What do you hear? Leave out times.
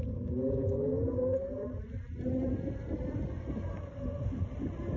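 Wind buffeting the microphone and a low rumble from an e-bike rolling along a concrete path.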